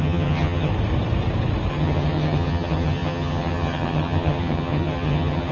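Steady low rumble of city street traffic.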